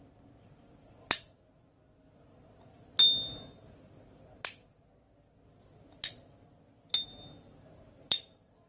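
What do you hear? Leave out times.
S.T. Dupont lighter's hinged metal lid being flicked open and snapped shut again and again.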